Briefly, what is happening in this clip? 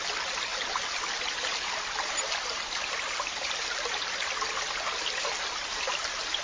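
Bamboo water fountain: a steady trickle of water falling from the spout into a pool, with many small splashes and drips.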